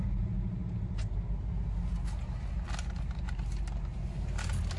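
Road noise inside a moving car's cabin: a steady low rumble, with a few light clicks.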